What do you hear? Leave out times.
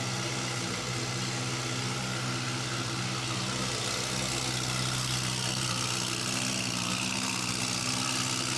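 Ferrari 488 Pista's twin-turbo V8 breathing through a Novitec exhaust, idling steadily.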